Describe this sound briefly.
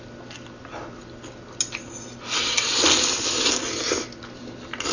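A person slurping instant ramen noodles and chewing.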